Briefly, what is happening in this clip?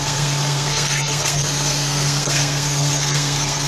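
Steady low mechanical hum with a hiss, and a few faint taps and scrapes of a spoon stirring a thick onion-tomato-curd masala in a nonstick pan.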